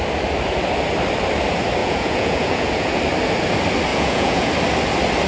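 Rushing creek water, heard as a steady, even hiss with no breaks.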